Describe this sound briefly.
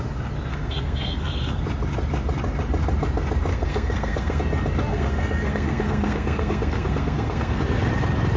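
Diesel locomotive hauling a passenger train past, its engine running with a rapid, even beat that grows louder as it approaches.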